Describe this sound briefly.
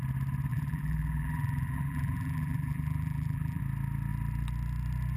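Engine and road noise of a moving vehicle, heard from the vehicle itself.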